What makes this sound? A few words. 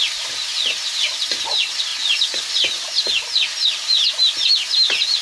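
poultry chicks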